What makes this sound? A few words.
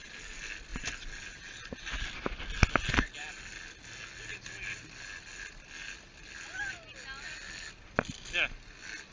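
camera handling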